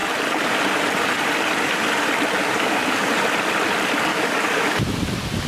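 Small mountain stream pouring over mossy boulders in little cascades into a pool: a steady, even rush of running water. About four and a half seconds in it gives way to a lower, more uneven rushing noise.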